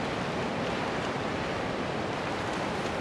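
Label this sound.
campfire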